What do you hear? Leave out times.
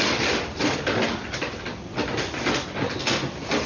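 Plastic bag of dry cat food being handled, with the bag rustling and kibble rattling in irregular bursts.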